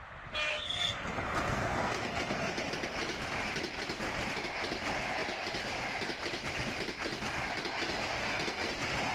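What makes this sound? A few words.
passenger train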